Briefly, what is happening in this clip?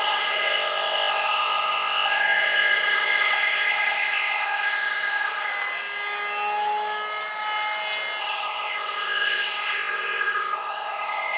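Electric motor and propeller of an RCPowers F-22 foam model jet in flight, a steady droning hum whose pitch wavers slightly and swells and fades as the plane turns.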